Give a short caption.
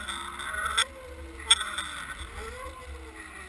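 Boat engine and propeller heard underwater through a towed camera housing.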